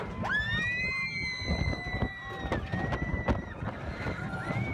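Thrill-ride riders screaming in several long, high-pitched cries, the longest lasting about two seconds, over a steady rumble of wind on the microphone.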